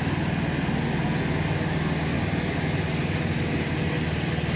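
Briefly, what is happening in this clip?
Diesel engine of a Hidromek backhoe loader with about 32,000 hours on it, running steadily while the machine drives and works its front loader arm.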